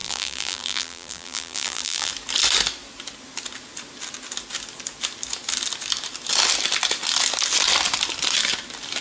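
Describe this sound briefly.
Foil trading-card pack wrapper crinkling and tearing as it is opened by hand.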